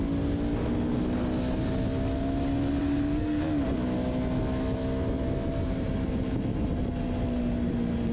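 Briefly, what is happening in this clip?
KTM Duke 200 single-cylinder engine running under way, over steady wind and road noise.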